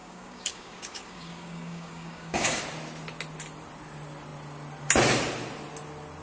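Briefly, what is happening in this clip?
Hand work on a motorcycle clutch.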